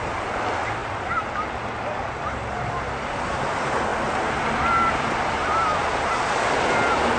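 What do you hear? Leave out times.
Small waves washing up on a sandy beach.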